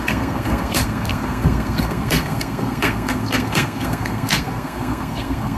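A child's plastic fork and spoon clicking and tapping against each other and a plastic bowl: about a dozen light, irregular clicks.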